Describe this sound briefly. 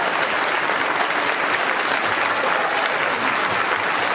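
Audience applauding steadily, the dense clapping of many hands.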